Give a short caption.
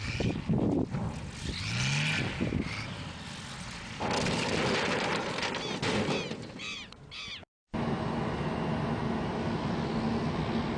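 A light single-engine plane passing low, its engine noise loud and uneven with a couple of rising surges.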